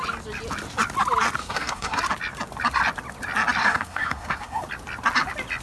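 A small flock of domestic ducks quacking over and over, in short raspy calls that come loudest about a second and a half and three and a half seconds in.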